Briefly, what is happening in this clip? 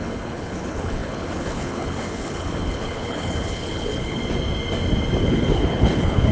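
JR West electric commuter train pulling out of a station platform.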